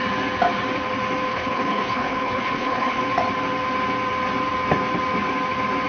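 Electric tilt-head stand mixer running steadily with a constant whine, its beater mixing thin, wet chocolate cake batter in a stainless steel bowl. A light knock about four and a half seconds in.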